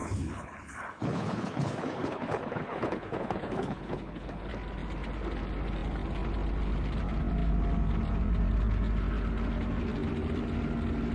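Thunderstorm sound: rain with thunder, a sudden crash about half a second in, then a deep rumble that grows louder toward the end.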